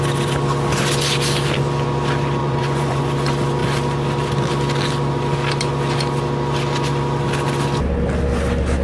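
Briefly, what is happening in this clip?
Blue paper shop towel rustling and scraping as it wipes cleaner off a dirty intake manifold runner valve, with scattered small clicks from the part being handled.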